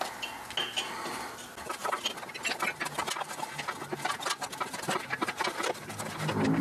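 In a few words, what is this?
compression tester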